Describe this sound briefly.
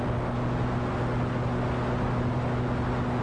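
A large radio-controlled Spitfire model's 60cc gasoline engine running steadily in flight, heard close up from a camera mounted on the model's tail.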